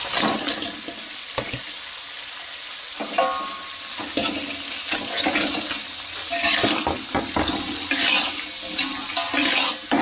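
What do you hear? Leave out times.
Fried catfish being stirred through sambal in an aluminium wok: a metal spatula scraping and knocking against the pan over steady frying sizzle.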